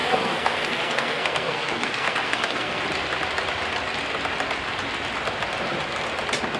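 HO-scale model train running along the track: a steady rolling rattle of the wheels on the rails, dotted with quick light clicks.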